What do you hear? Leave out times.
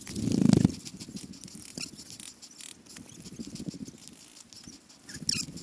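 Scattered sharp pops of paintball markers firing across the field, with several loud low rumbles on the helmet camera's microphone.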